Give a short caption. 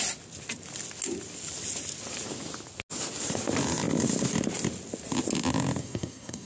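Handling noises on a Massey Ferguson 30 tractor with the engine not running: a few sharp clicks from the controls and a stretch of scraping and shuffling as a boot is set on the footrest.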